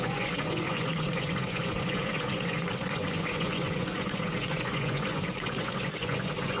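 Rui fish and eggplant curry bubbling as it simmers in the pot, a steady liquid bubbling with many small pops.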